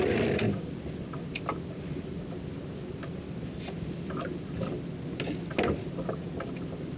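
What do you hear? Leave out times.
Handling noise from a spinning rod and reel just after a cast.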